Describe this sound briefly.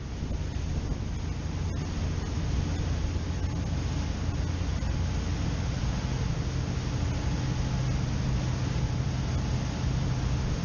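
Motor yacht running at speed: a steady low engine drone under the rush of the churning wake and wind buffeting the microphone.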